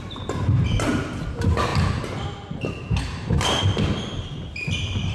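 Badminton doubles rally on a wooden gym floor: repeated sharp racket strikes on the shuttlecock and quick footfalls, with short high squeaks of court shoes on the floor.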